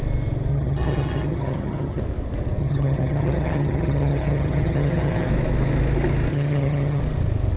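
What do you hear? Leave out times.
Motorcycle engine running steadily while the bike is ridden, its low hum swelling and easing a little with the throttle.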